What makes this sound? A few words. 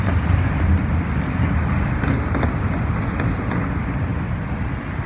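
traffic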